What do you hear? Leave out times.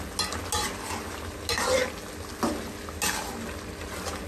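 Chicken and tomatoes frying in ghee in a metal karahi, a steady sizzle as the watery tomato juice is cooked down.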